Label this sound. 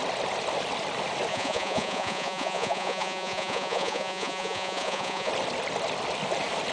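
creek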